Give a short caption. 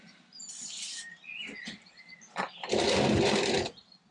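Small birds chirping.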